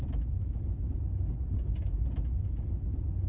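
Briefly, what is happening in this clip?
A car driving, heard from inside: a steady low rumble of engine and tyre noise.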